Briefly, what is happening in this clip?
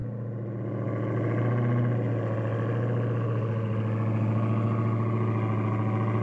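Dodge Charger Hellcat's supercharged 6.2-litre HEMI V8 cold start.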